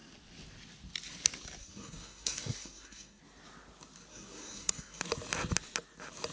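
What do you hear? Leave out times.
Digging by hand in loose beach sand: irregular scrapes, crunches and small knocks of a hand tool and fingers working the sand to recover a metal-detector target.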